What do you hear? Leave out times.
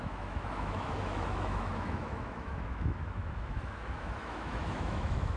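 Wind buffeting the microphone over steady vehicle and road noise.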